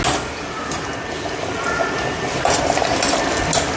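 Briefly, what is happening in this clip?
Metal clanks and knocks of a pressure cooker's lid being handled and taken off.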